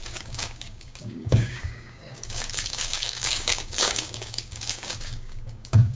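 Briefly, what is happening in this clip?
A 2021 Panini Contenders football card box being opened and its foil card packs handled: packaging tearing and packs crinkling in irregular bursts, with a few knocks as things are set down.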